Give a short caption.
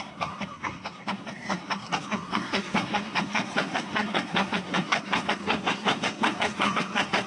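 Narrow-gauge steam locomotive getting under way, with a heavy hiss of steam over regular exhaust chuffs.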